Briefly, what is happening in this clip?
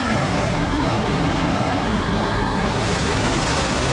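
Canal water rushing through the open gates of a cross regulator, a steady loud roar of churning white water.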